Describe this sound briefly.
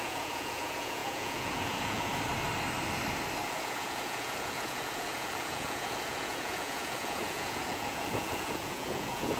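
Fire trucks' diesel engines running at a steady low hum.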